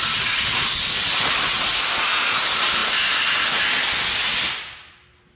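Compressed-air blow gun on a shop air hose giving a long, steady, loud hiss that dies away about four and a half seconds in.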